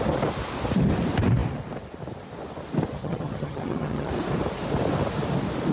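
Violent storm wind gusting with heavy rain, the gusts rumbling on the microphone; they ease off briefly about one and a half seconds in, then build again.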